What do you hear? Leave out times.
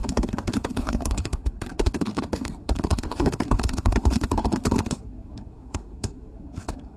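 Typing on a computer keyboard.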